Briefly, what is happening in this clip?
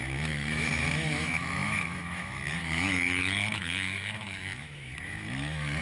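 Several motocross dirt bike engines racing past, revving up and falling back again and again as the riders work through the corners.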